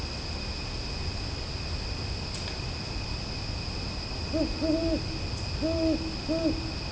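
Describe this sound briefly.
An owl hooting in three bouts of quick, low hoots.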